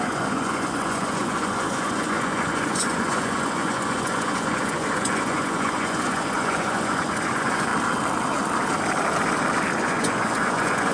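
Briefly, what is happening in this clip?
Gas camp stove burner running with a steady rushing noise under the steaming pot, its tone shifting abruptly a few times where the footage is cut.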